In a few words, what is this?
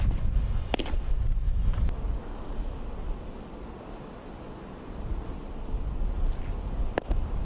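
wind, catcher's mitt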